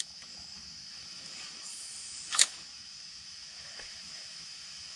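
A single sharp click about two and a half seconds in, from handling the spinning rod and reel, with a smaller click near the start, over a faint steady high hiss.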